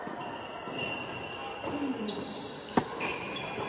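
Tennis ball struck by a racket during a rally, one sharp pop about three seconds in, with fainter ball hits and bounces and high squeaks around it.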